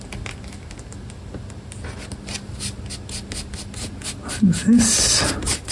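Fingertips rubbing and pressing a torn piece of paper down onto a book page: a faint run of quick, scratchy strokes, several a second. About five seconds in comes a short, low murmur of voice with a louder rustle.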